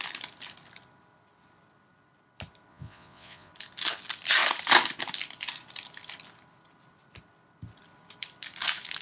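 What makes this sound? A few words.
pack wrapper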